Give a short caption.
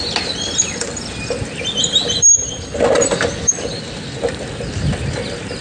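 Steady road and wind noise from riding along a village road, with birds chirping in short high notes again and again.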